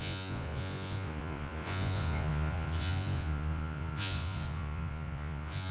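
Rice noodles being slurped from a bowl of chicken pho: about six short, hissing slurps in a row, over a steady low rumble.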